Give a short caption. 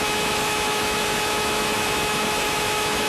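Electric motor and propeller of a Skywalker FPV plane, heard through the onboard camera's microphone: a steady whine under a loud hiss, flying under return-to-home autopilot.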